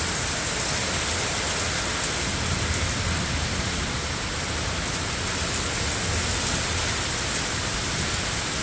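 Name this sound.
rain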